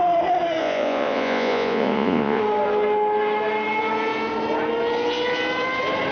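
2013-spec Super Formula race cars' 3.4-litre naturally aspirated V8 engines at racing speed. The engine pitch falls for about three seconds, holds, then rises again near the end as they accelerate.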